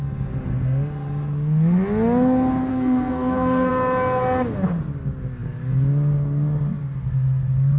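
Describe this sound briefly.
Snowmobile engine running under throttle through deep powder, its pitch rising and falling with the throttle.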